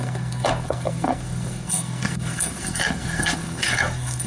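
Chopped vegetables and kitchenware being handled on a counter as they are put into a pot of water for stock: a string of irregular sharp knocks and clicks, the loudest about half a second in and again near four seconds, over a low steady hum.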